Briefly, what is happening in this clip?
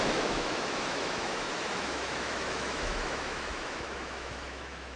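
Ocean surf.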